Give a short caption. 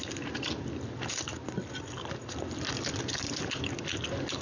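Close-miked eating sounds: fingers squishing and mixing rice with curry gravy, giving many irregular wet, sticky clicks and smacks, with chewing mixed in.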